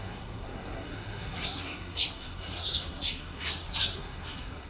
福安宮, Baisha Township - In front of the temple
In front of the temple, Birds singing, Mechanical sound in the distance
Zoom H6 + Rode NT4
Penghu County, Baisha Township